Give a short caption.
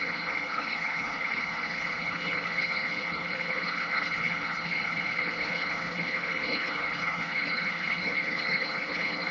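Work Sharp electric knife and tool sharpener running steadily, a knife blade drawn through its angle guide against the abrasive belt.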